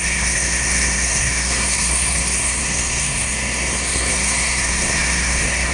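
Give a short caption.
Wireless pen tattoo machine with its stroke set at 4.2 mm. After a couple of button clicks.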